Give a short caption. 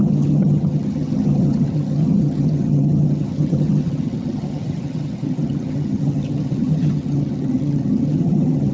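Thunder.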